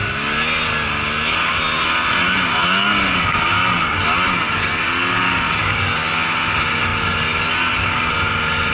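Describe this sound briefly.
Snowmobile engine heard from on board, its pitch rising and falling again and again as the throttle is worked through deep snow.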